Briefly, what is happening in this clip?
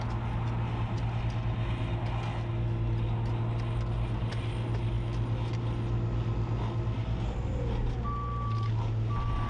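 Diesel engine of a tracked site dumper running steadily, with spades scraping into a heap of soil.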